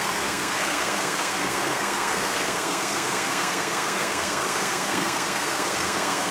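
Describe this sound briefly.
Steady, unbroken rushing noise at an even level, with a faint low hum under it.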